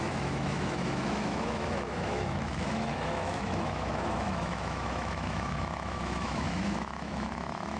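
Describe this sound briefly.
Several demolition derby trucks' engines revving hard under load as the trucks shove against each other, the pitch rising and falling as the drivers work the throttle.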